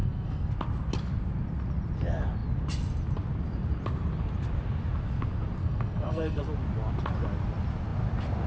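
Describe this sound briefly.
Tennis balls struck by racquets and bouncing on a hard court.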